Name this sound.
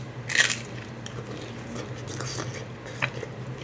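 chewing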